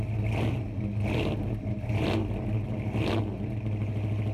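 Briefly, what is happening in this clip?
Supercharged, cammed 355 small-block Chevy V8 in a straight-piped 1984 Oldsmobile Cutlass, cold-started after winter.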